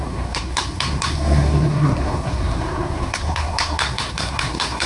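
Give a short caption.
Small hammer tapping a slab of roasted multani mitti (fuller's earth clay), giving sharp clicks.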